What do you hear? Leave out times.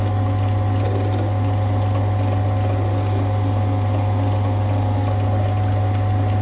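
Sieg C3 mini metal lathe running while a carbide tool faces the cut end of a 12 mm steel socket held in the chuck.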